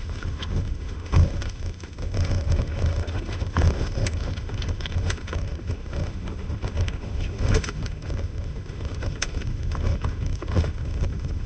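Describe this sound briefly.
Wind rumbling on the microphone, with scattered knocks and rattles from a folding bicycle being ridden over a rough track.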